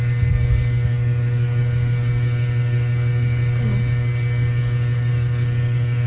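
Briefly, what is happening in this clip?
Steady low electrical hum with no change in pitch.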